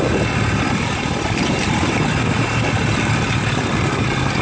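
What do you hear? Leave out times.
Mondial 150 KT motorcycle's single-cylinder four-stroke engine running under way at moderate revs, the pitch rising and falling a little as the throttle changes.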